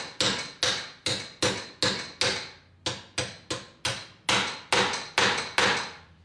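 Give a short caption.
Hammer blows on the iron fittings of a wooden wagon-gear part held in a vise.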